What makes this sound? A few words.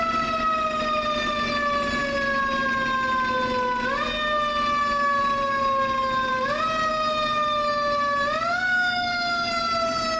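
fire siren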